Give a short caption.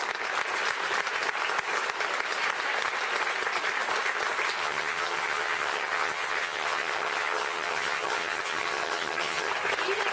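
Audience applauding in a long, steady round of clapping.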